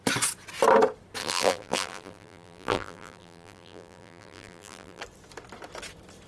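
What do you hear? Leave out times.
A small portable tape recorder and its styrofoam packing being handled.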